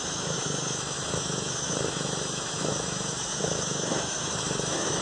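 Domestic cat purring faintly and steadily.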